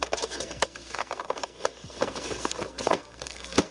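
Cardboard crackling, scraping and clicking as an advent calendar's cardboard door is pushed open and a small boxed product is pulled out. Irregular sharp clicks throughout, with one louder snap near the end.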